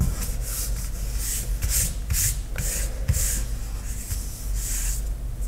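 Hands rubbing and smoothing over a folded cardstock card to press a freshly glued flap down: a faint, irregular series of soft papery swishes.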